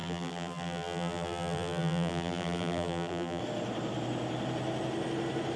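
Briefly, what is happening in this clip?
Scania CL94UB city bus heard from the passenger cabin, its engine rising in pitch and loudness as the bus pulls away and picks up speed.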